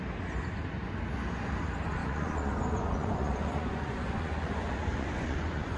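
Road traffic noise: a steady rumble of passing vehicles that swells a little in the middle as one goes by.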